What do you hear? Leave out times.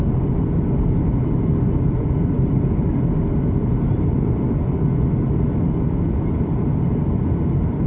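Steady cabin noise of a Boeing 737-800 in descent, heard inside the cabin: a low, even rumble of its CFM56 engines and rushing airflow, with a faint steady hum above it.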